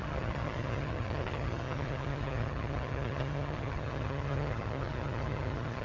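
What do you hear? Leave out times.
Diesel engines of a wheeled excavator and a small crawler bulldozer running, their low note swelling and easing as they work the silt.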